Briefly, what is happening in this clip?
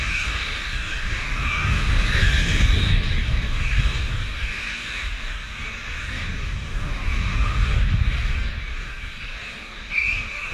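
Electric motor of a KTM Freeride E supermoto whining under acceleration. The pitch rises again and again as the throttle opens out of corners, over a heavy low rumble.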